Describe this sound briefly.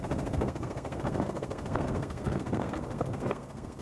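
Robinson light helicopter hovering low over a landing pad and settling down.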